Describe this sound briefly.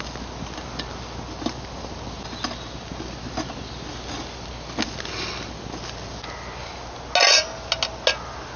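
Campfire crackling with scattered small pops under a steak grilling on a wire grill.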